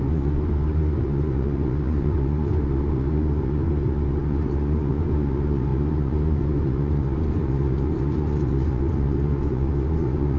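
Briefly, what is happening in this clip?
Steady cabin noise of an Airbus A220 in flight, heard from inside near the wing. It is a low, even drone from its Pratt & Whitney PW1500G geared turbofan engines and the airflow, with a faint steady hum on top.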